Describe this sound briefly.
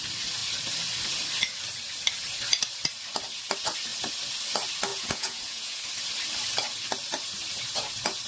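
Sliced carrots, garlic, ginger and onion sizzling in oil in a metal wok while being stir-fried, with the spatula clicking and scraping against the pan many times over a steady hiss.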